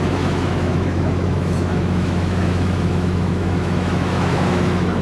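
Steady low drone of a moored cargo ship's diesel machinery running, with an even rushing noise over it.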